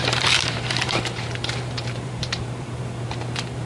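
Pages of a large picture book rustling as a page is turned and the book is lifted and handled, a brief rustle near the start followed by scattered light ticks and taps, over a low steady hum.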